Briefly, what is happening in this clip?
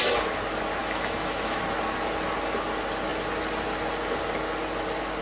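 Prawn curry at a full boil in a stainless steel pan, bubbling steadily while it is stirred with a wooden spoon.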